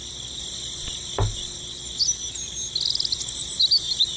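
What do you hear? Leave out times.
Steady high-pitched chorus of crickets.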